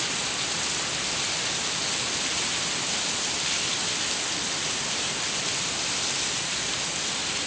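Heavy rain falling steadily, a dense even hiss, with rainwater running off the porch roof being caught in a plastic gallon jug.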